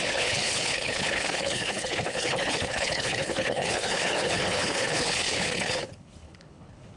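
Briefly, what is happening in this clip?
Two chakri ground-spinner fireworks burning inside a stainless-steel pressure cooker: a loud, continuous, crackling hiss as they spin and knock about against the pot's walls.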